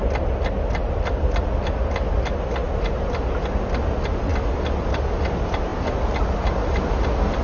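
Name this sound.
ticking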